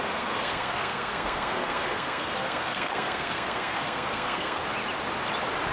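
Steady outdoor hiss of wind and small waves on the water, with faint scattered bird chirps.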